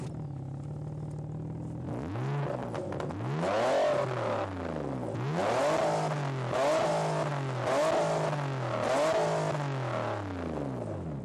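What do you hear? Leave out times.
2009 Nissan Maxima's 3.5-litre V6 breathing through a 3-inch aftermarket exhaust.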